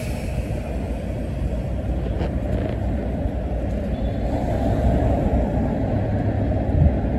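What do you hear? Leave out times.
London bus engine running at the stop.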